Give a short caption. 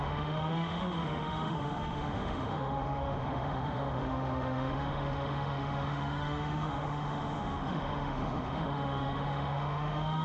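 Two-stroke shifter kart engine at race speed, heard onboard: the note climbs under acceleration and drops in steps through the gear changes and braking, over steady wind noise.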